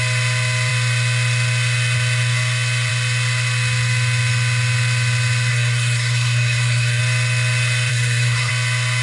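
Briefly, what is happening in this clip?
Small hobby CNC router milling a quadcopter arm out of a sheet: the spindle runs steadily with a whine of several fixed high tones over a strong low hum while the bit cuts.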